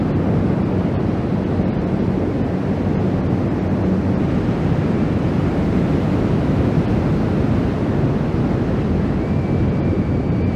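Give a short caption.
Waves breaking on the beach, a steady wash of surf with some wind on the microphone.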